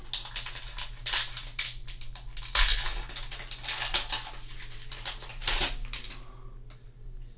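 Foil wrapper of a Yu-Gi-Oh booster pack crinkling and tearing as it is ripped open by hand and the cards are pulled out. The crinkling stops about a second before the end.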